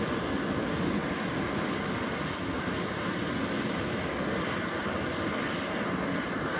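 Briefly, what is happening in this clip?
Bell 429 helicopter's twin turboshaft engines and main rotor running on the ground before takeoff: a steady turbine whine over the whoosh of the turning rotor.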